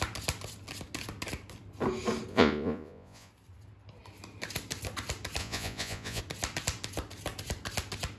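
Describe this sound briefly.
A tarot deck being shuffled by hand.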